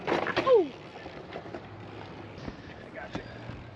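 A short shout falling in pitch, then a steady rushing noise of BMX tyres rolling on a concrete skatepark bowl, with a few faint clicks.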